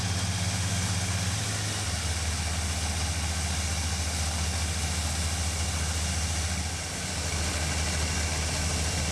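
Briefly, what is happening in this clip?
Combine harvester running, a steady deep engine drone.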